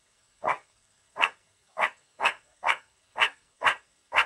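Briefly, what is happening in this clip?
Meerkat calls.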